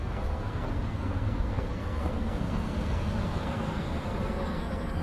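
Outdoor town street ambience: a steady low rumble with an even hiss above it and no distinct events.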